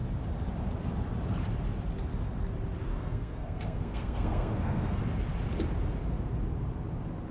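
Steady low rumbling noise, with a few faint clicks about one and a half, three and a half and five and a half seconds in.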